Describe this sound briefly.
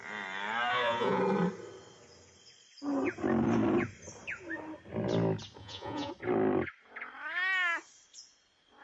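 A run of animal calls from several animals in turn: a bull elk gives three long drawn-out calls.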